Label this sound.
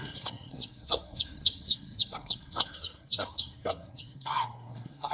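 chicken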